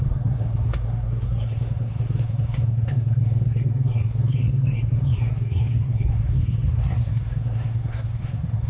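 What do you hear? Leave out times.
A motor engine idling steadily, heard as a constant low rumble, with scattered knocks and clicks over it.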